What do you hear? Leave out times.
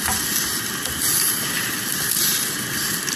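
Steaks and rissoles sizzling on a two-burner camp stove's hotplate, a steady frying hiss with a kettle boiling beside them.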